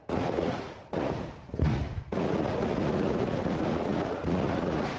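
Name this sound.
fireworks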